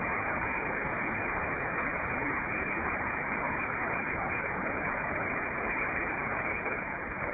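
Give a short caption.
Shortwave receiver in SSB mode giving out steady band noise: an even hiss, narrowed by the receiver's SSB filter, with no station heard.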